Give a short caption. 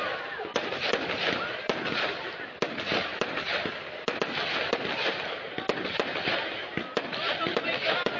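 Fireworks going off in rapid succession.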